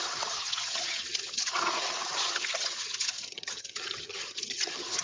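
Hands squeezing and crumbling lumps of wet ash in a plastic tub of water: sloshing and squishing with a dense patter of small gritty crackles.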